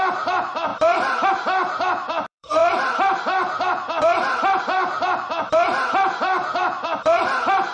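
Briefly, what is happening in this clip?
A man's loud, hearty belly laugh from a film soundtrack, played as a short loop that repeats over and over without a break in rhythm.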